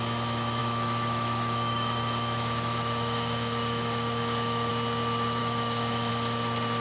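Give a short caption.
Thermoforming (vacuum forming) machine running.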